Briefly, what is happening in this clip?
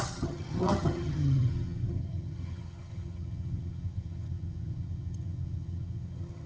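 Audi S4 B8's supercharged 3.0 V6 through an IPE Innotech aftermarket exhaust, revved while stationary.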